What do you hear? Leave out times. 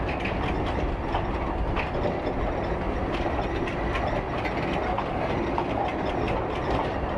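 A narrow-gauge railway carriage running along the track, heard at the carriage window: a steady rumble with the wheels clicking irregularly over the rail joints.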